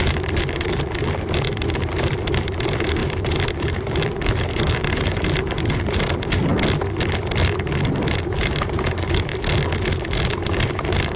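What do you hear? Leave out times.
Motor vehicle engine running steadily at low speed, with a constant hum and wind buffeting the microphone.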